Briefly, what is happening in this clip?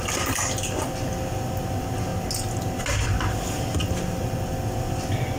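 Plastic food container and lid being handled.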